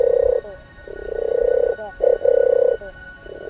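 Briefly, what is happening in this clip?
European turtle dove singing its low, rolling purr.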